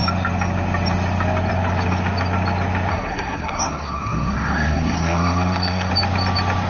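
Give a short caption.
Crawler bulldozer's diesel engine running steadily under load while pushing soil.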